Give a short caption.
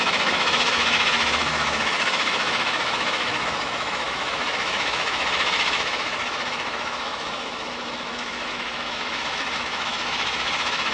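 Scania truck's diesel engine running as the truck drives and manoeuvres.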